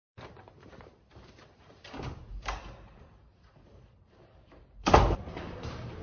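Footsteps and the clicks of a door handle as a classroom door is opened, then one loud door bang about four and a half seconds in, followed by steady background noise.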